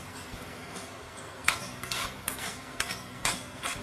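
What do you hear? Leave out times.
Metal spoon scraping and clinking against a stainless steel frying pan as anchovies are stirred, with about nine irregular clinks over the steady sizzle of deep-frying oil. The bubbling comes from water being driven out of the freshly washed anchovies.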